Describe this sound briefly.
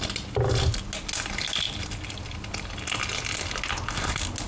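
Clear slime with pearl beads and sprinkles squeezed, stretched and poked by hand, giving many small crackles and clicks.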